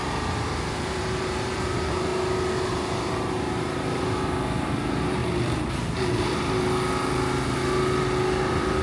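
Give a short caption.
City street traffic with a steady, pitched engine hum from a nearby motor vehicle.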